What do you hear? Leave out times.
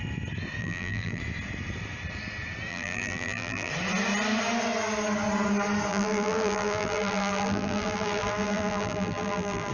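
Electric VTOL drone taking off: its lift motors and propellers start just after the opening and whine at several steady high pitches, rising a little as the drone lifts and climbs.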